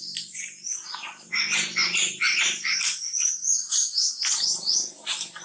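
Newborn monkey squeaking: a rapid string of short, high-pitched chirps and cries, some sliding downward.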